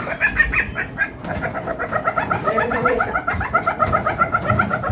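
Civets mating, one calling in a rapid run of short clucking notes. After a few scattered notes, the run starts about one and a half seconds in and keeps an even pace of about seven notes a second.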